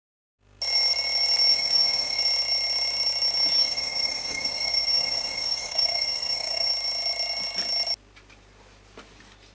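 Bedside alarm clock ringing loudly and steadily, starting about half a second in and cut off suddenly about seven and a half seconds in, followed by a few faint handling clicks.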